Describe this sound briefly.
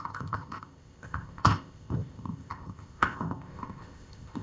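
Akita puppy gnawing and chewing on a hand-held stick of dried beef sinew: a run of small wet chewing clicks and crunches.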